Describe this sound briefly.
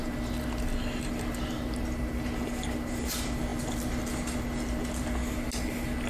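Close-miked chewing and mouth sounds of a person eating deep-dish supreme pizza, with scattered sharp clicks and short crunches. A steady low hum runs underneath.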